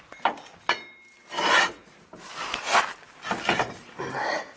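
Two sharp metallic clinks, the second ringing briefly, then four rough rasping scrapes about every 0.7 s: something being scraped and rubbed against metal.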